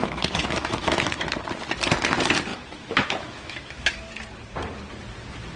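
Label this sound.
plastic toys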